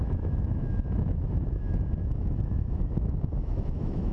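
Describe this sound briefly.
Wind rushing over the microphone of a paraglider pilot in flight, a steady heavy buffeting.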